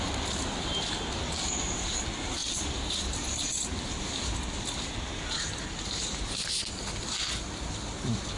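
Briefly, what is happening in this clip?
Outdoor ambience: a steady low rumble and hiss.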